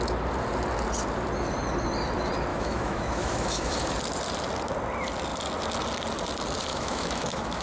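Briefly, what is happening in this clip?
RC rock crawler with a 35T brushed motor whirring as it crawls, its gears and tyres scrabbling over rocks and roots with scattered clicks and scrapes.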